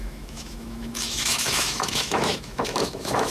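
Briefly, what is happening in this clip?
Paper pages of a printed workbook rustling and crackling as they are handled and the cover sheet is turned over.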